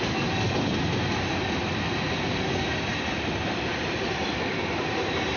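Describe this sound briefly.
CSX freight train's tank cars and covered hoppers rolling past close by: a steady, loud rumble of steel wheels on rail, with a continuous clatter.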